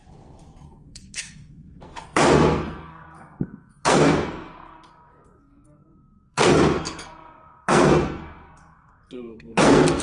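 Semi-automatic handgun fired five times in an indoor range booth, the shots spaced one to two and a half seconds apart. Each shot is sharp and loud and rings out in the enclosed room.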